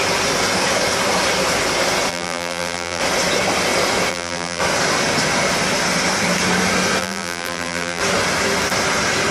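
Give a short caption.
Steady hiss and bubbling of aquarium aeration and circulating water, with a few faint ticks.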